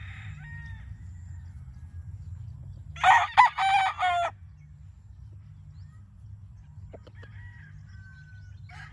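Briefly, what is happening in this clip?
Gamecock roosters crowing repeatedly, about seven crows from different birds at different distances.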